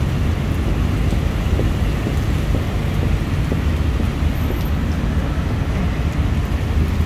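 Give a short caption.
Steady restaurant background noise: an even hiss with a low hum underneath and no distinct events.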